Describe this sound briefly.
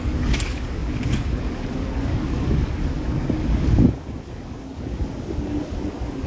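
City street traffic.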